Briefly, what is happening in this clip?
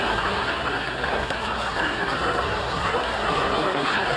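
Water rushing and splashing along the hull of a sailboat under way, a steady wash, with wind on the microphone.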